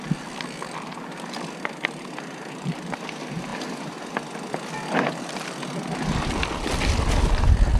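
Mountain bike rolling fast over a dirt trail, heard from a handlebar-mounted camera: tyre noise with frequent rattles and clicks from the bike. A deep rumble builds near the end as the ride gets rougher and faster.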